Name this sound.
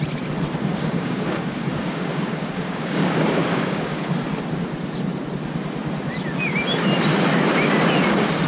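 waves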